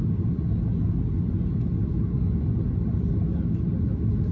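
Steady low cabin rumble inside a Boeing 737-800 in flight on descent: its CFM56-7B engines and the airflow over the airframe, heard from a window seat level with the wing.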